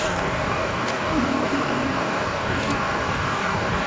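Steady low mechanical hum with a faint hiss, with a few soft clicks and a brief low murmur of a voice about one and a half seconds in.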